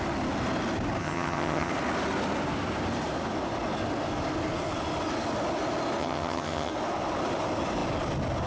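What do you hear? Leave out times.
Freight train cars rolling past steadily: the continuous noise of steel wheels running on the rails, with a few short knocks along the way.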